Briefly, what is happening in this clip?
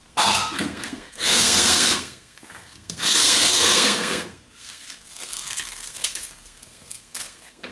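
Rubbing and scraping as a cylindrical-cell battery pack and a plastic insulation sheet are handled on a wooden workbench: a short scrape.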